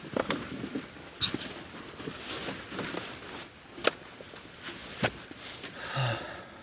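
Fabric rustling with a scatter of sharp clicks and knocks as a person lies down on a camp cot and settles into a sleeping bag.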